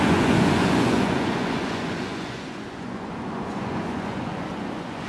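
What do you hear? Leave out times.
Ocean surf washing onto a beach.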